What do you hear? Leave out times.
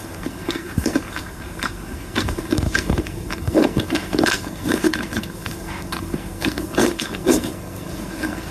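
A cat playing with a plush toy mouse on a wooden floor: scattered soft taps and rustles.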